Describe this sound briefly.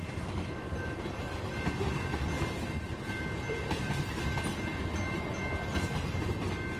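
Freight train of loaded tank cars rolling past at a level crossing: the wheels rumble and clack over the rails and crossing.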